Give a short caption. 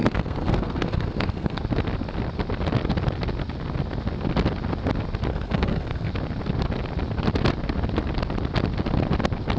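Motorcycle riding at highway speed, about 85 km/h: loud, steady wind rush buffeting the camera's microphone over the bike's engine and road noise.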